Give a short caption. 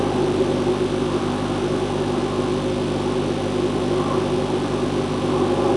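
Steady electrical hum over a low, even rushing noise: the constant background picked up by an outdoor nest-cam microphone.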